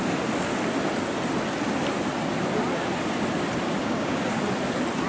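Fast-flowing floodwater from a lake filled by heavy rain, rushing steadily around trees and driftwood.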